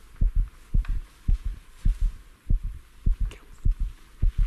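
Heartbeat: low double thumps, lub-dub, repeating steadily at just under two beats a second.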